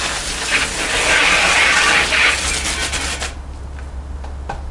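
Garden hose spraying water onto a muddy mountain bike: a steady hiss of water striking the frame and tyres, loudest in the middle, that cuts off suddenly about three and a half seconds in.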